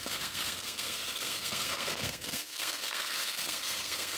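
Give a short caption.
Thin plastic bags and disposable plastic gloves crinkling and rustling in irregular bursts as frozen thin-sliced pork is packed into the bags by hand, with a few light knocks.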